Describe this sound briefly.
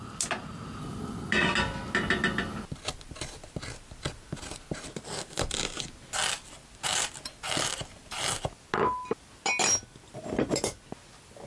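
Tea being made by hand in a small kitchen: a run of sharp clinks and knocks from a ceramic teapot, its lid and a china cup.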